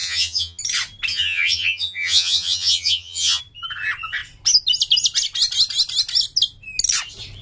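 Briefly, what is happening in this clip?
Oriental magpie-robin singing.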